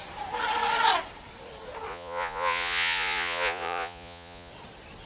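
Animal calls: about four short, pitched cries in a row, the last one longer and falling in pitch.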